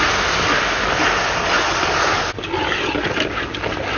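Hot oil and spices sizzling loudly in a steel wok, cutting off suddenly about halfway through; after that a quieter sizzle with a metal ladle scraping and stirring against the wok.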